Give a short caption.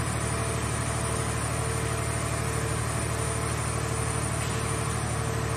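Mobile car baler's engine-driven hydraulic power unit running steadily while its grapple crane works, with an even low hum and a regular pulsing note.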